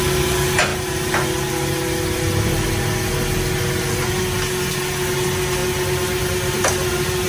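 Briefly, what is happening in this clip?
Factory machinery running with a steady hum over a low rumble, and a few sharp clacks at irregular intervals.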